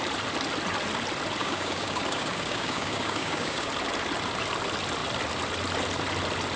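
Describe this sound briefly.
Small woodland creek trickling over a log step, faint and steady.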